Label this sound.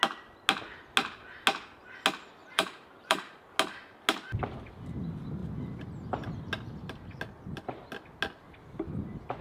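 hammer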